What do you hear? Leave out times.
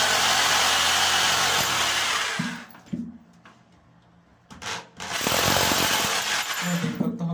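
Handheld electric drill running under load as it drills, with a steady motor whine.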